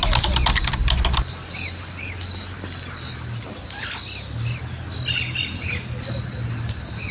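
A rapid run of about ten sharp clicks in the first second and a half, then small birds chirping repeatedly in the background.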